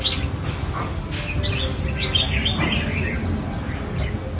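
Several caged songbirds chirping and singing in short phrases, heard a few times over a steady low background rumble.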